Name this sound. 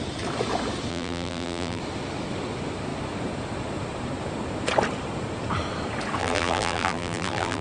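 water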